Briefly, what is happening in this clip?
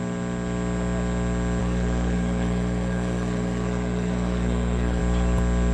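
Steady electrical mains hum on the public-address microphone feed, a buzzing stack of tones with no voice coming through: a sign of a faulty microphone line.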